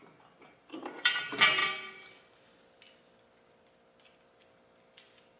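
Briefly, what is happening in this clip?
Small metal clicks of steel bolts and hardware being handled.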